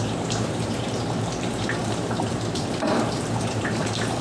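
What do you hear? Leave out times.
Steady rain patter with scattered drips.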